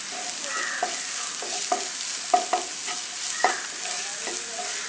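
Spatula stirring a sizzling onion, potato and tomato mixture in a nonstick frying pan: a steady sizzle with irregular sharp scrapes of the spatula against the pan. The spice powders are being fried into the mixture.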